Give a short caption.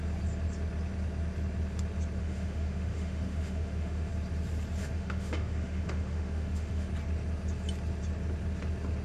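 An engine idling steadily, with a few sharp metal clinks of a long wrench on the wheel nuts.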